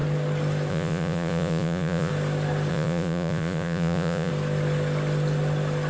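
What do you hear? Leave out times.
Candy front-loading washing machine in its wash phase: the drum motor hums steadily while soapy water and laundry slosh in the turning drum.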